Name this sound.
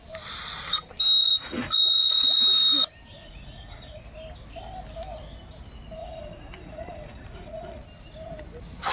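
hiss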